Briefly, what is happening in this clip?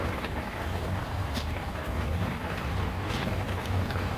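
Prawn ramen broth boiling hard in a small aluminium pot on a gas burner.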